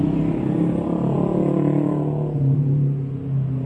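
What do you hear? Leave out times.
Busy city road traffic passing close by: engines of cars, trucks and motorbikes running.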